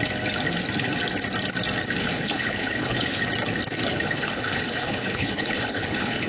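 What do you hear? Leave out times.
Aquarium water bubbling and trickling steadily from the tank's aeration, a constant fizzing hiss with fine crackles of bursting bubbles.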